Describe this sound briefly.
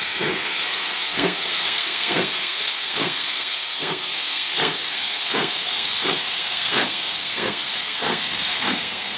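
LNER B1 class 4-6-0 steam locomotive, B1 61264 running as 61002 Impala, starting a train away with its cylinder drain cocks hissing steadily.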